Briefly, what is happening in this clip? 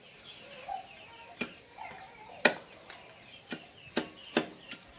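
Machete blade chopping a thin bamboo stick against a wooden stump.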